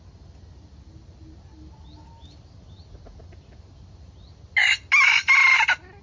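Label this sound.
rooster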